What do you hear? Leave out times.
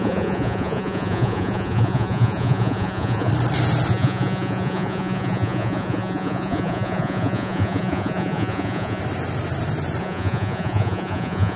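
Diesel dump truck engine running, first heard from inside the cab while driving.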